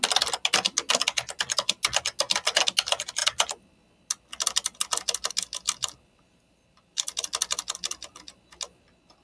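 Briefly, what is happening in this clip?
Typing on a computer keyboard.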